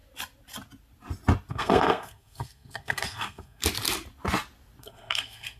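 Handling noise from a plastic-bodied corded rotary tool: a string of clicks, knocks and rustles as its side handle attachment is twisted off the nose and the tool is moved about. The loudest knock comes about two seconds in. The motor is not running.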